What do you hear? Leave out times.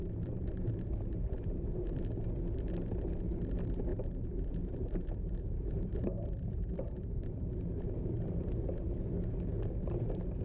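Steady, loud rumble and rattle of a cyclocross bike ridden over rough off-road ground, picked up by a camera on the bike or rider, with scattered knocks.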